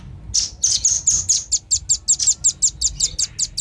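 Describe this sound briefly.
Velvet-fronted nuthatch calls.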